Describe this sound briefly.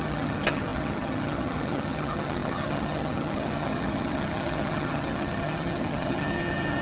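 JCB 3DX backhoe loader's diesel engine running steadily while the backhoe arm digs and swings soil, with a few faint clicks.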